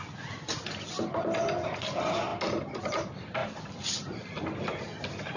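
Scattered light wooden knocks and clicks with a short scrape, from a metal pipe clamp being handled and set against a pine tabletop.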